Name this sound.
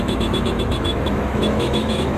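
motorcycle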